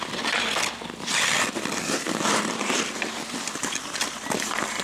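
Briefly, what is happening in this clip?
Ice skate blades scraping and carving across rough outdoor ice in a string of irregular strokes, with the odd knock of hockey sticks on the ice.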